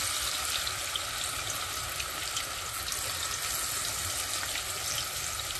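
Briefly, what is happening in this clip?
Battered sunfish and perch fillets frying in a pan of hot oil: a steady sizzle with a fine crackle of popping oil.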